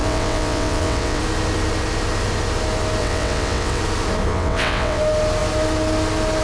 arbeitsgeräusche einer betonmischpumpanlage
soundmap nrw
project: social ambiences/ listen to the people - in & outdoor nearfield recordings
15 June, 12:11